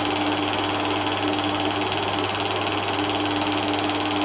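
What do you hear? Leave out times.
Steady mechanical-sounding noise: a constant low hum under an even hiss, with no separate events.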